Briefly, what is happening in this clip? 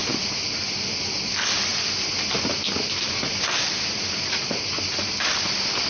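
Cicadas buzzing, a steady high drone.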